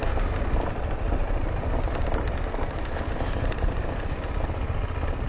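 KTM 390 Adventure's single-cylinder engine running as the motorcycle is ridden along, under a steady low rumble of wind on the rider's camera microphone.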